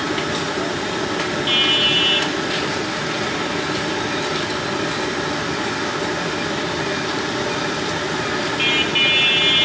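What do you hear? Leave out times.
Jilapi (jalebi) frying in a wide pan of hot oil, a steady sizzle with busy street noise around it. A few short high beeps cut in.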